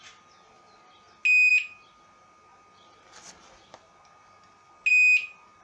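Multimeter continuity beeper giving two short high beeps about three and a half seconds apart as the probe tip touches the pins of the graphics card's power-stage MOSFETs, with faint clicks of the probe tip in between.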